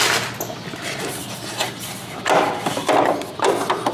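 Three sharp plastic clicks about half a second apart, a little past halfway, as the battery compartment cover inside an enMotion automatic paper towel dispenser is handled and opened.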